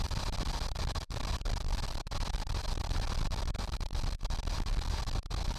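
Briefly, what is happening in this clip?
Honda CB750 motorcycle riding at highway speed: loud, distorted wind noise on the camera microphone covers the bike's running, with a few brief dropouts.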